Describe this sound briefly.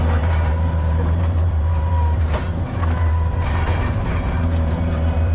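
Skid steer loader's engine running steadily, heard from the operator's seat, with a low hum, a steady whine above it and light rattling and clanking throughout.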